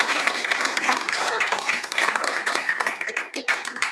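A small group applauding, many hands clapping at once, thinning to a few scattered claps near the end before stopping.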